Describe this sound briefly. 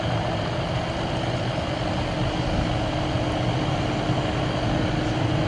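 Boeing 747-400 freighter's four jet engines running at taxi power as it rolls past, a steady rumble with a hiss on top.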